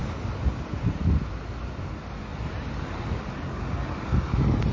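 Road traffic of a busy city street, cars running past at low speed, with wind buffeting the phone's microphone in irregular low gusts.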